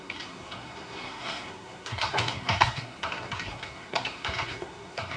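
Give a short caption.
Typing on a computer keyboard in short bursts of rapid key clicks with brief pauses between, over a faint steady hum.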